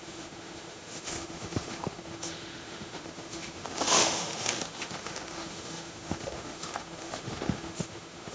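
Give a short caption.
Nylon fishing net being paid out of a plastic sack into the water.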